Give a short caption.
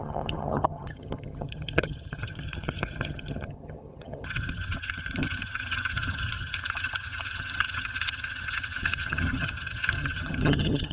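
Muffled underwater sound of a diver swimming: rushing, gurgling water with low rumbling and scattered knocks.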